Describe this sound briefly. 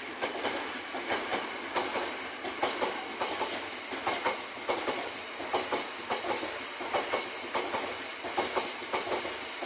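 Container freight train's wagons rolling past close by, their wheels giving a rapid, steady, rhythmic clickety-clack over the rail joints.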